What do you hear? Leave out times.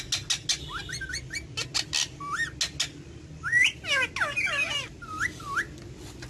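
Indian ringneck parakeets calling.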